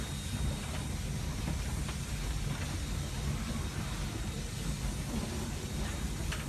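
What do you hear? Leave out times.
Steam locomotive heard from inside its cab: a steady low rumble with a constant hiss of steam, and a few faint clicks.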